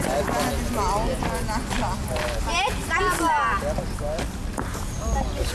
project: klang raum garten/ sound in public spaces - in & outdoor nearfield recordings
May 2008